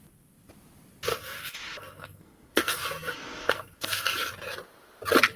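A spoon scraping crumbly cake-mix crumble around a plastic mixing bowl in several rough strokes, with a sharp knock about five seconds in.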